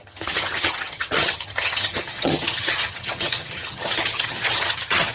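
Crinkly plastic snack bag crackling as it is handled and pulled open, with a few louder crackles among the steady rustle.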